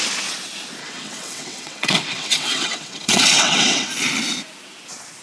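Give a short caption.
Snowboards scraping and sliding over hard-packed snow in several loud stretches that start and stop abruptly.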